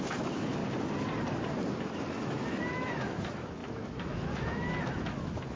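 Steady rush of wind and water on the deck of a sailing yacht moving slowly under its engine. Three short, faint tones rise and fall at about one, three and five seconds in.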